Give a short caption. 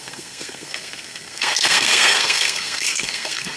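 Large Orinoco crocodile heaving its body up in shallow muddy water.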